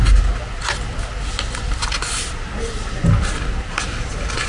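A sheet of origami paper being folded and creased by hand: sharp crinkles and crisp clicks of the paper, three standing out, with a brief rustle in the middle and a couple of soft thuds of hands on the table.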